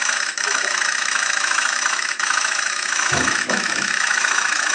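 Candle-heated pop-pop toy boat engine running, its little boiler popping so rapidly that it merges into a steady rattling buzz as it drives the boat along.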